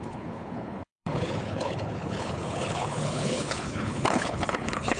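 Skateboard wheels rolling on rough concrete, steady and hissing, broken by a brief gap about a second in. Near the end come a few sharp clacks of the board.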